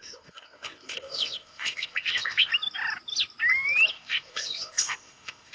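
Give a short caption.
Bulbuls calling.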